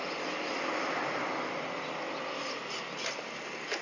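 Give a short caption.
City street traffic of motor scooters and cars with a steady rush of road noise.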